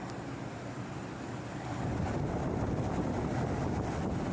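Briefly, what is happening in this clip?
Packaged heat pump running in cooling mode: a steady rush of air from the condenser fan blowing out through the top grille.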